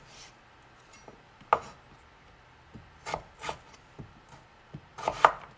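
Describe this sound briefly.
Kitchen knife cutting raw potatoes into fries on a wooden cutting board.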